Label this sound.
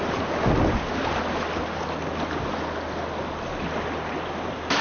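river rapids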